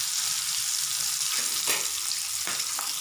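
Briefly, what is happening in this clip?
Fish pieces shallow-frying in hot oil in a pan: a steady sizzle, with a few sharp clicks of a slotted spatula against the pan as the pieces are turned over.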